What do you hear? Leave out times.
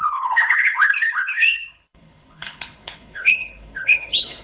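White-rumped shama (murai batu) singing.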